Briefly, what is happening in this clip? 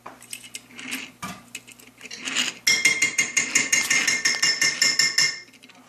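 Small plastic toy trucks rolling and rattling across a wooden tabletop as a parrot shoves them with its beak.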